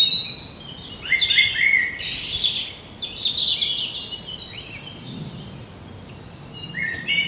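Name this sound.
songbird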